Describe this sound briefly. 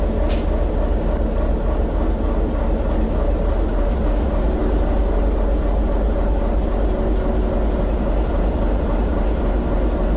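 TEM2 shunting locomotive's diesel engine running steadily under heavy load on the fourth controller position, driving the main generator into a water rheostat load bank during running-in after a major overhaul.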